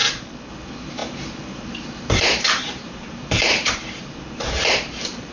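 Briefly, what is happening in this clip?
Kitchen knife chopping through potatoes and striking a cutting board.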